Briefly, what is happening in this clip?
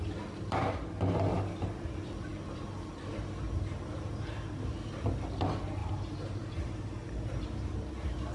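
A metal wok of melting sugar being shaken by its handles on a gas burner turned to full flame, giving three sharp knocks against the burner grate.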